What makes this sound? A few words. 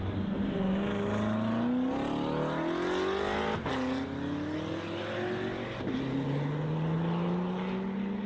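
car engine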